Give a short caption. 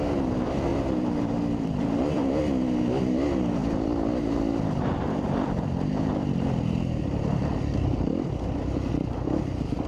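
A 2018 Yamaha WR250F's 250 cc four-stroke single-cylinder engine, ridden hard off-road, its pitch rising and falling over and over as the throttle is opened and closed.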